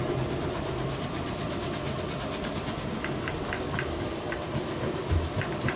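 Pen-style eraser rubbing soft pastel off drawing paper in quick short strokes, a faint rapid scratching, with a few soft ticks later on.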